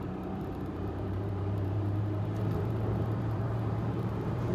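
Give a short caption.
A Subaru Sambar kei vehicle's engine and road noise, heard from inside the cab as it accelerates.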